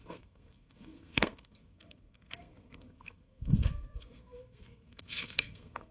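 A paper notebook and pens being handled: faint paper rustling with small clicks, a sharper click about one and a half seconds in, a low thump just before four seconds, and a short rustle a little after five seconds.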